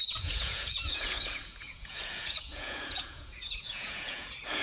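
A flock of birds flying overhead, chirping and calling, most densely in the first second and then more sparsely. Wind rumbles on the microphone for the first couple of seconds.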